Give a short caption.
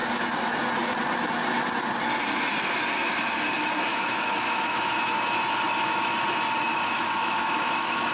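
Horizontal metal-cutting bandsaw running, its blade cutting through a metal bar clamped in the vise.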